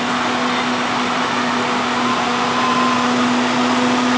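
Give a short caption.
Forage harvester chopping standing maize, with a tractor's engine running alongside: a steady machine hum with a constant droning tone held throughout.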